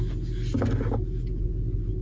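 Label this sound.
scissors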